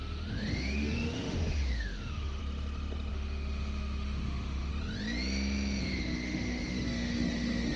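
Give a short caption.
Triumph Tiger XC motorcycle's three-cylinder engine running under way on a dirt track.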